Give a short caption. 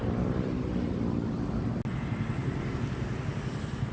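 Steady road traffic of cars and motorbikes with wind rushing over the microphone, heard from a moving bicycle.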